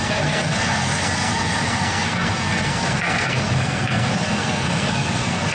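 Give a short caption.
Hitachi EX200 hydraulic excavator's diesel engine running steadily as the machine slews and works its boom.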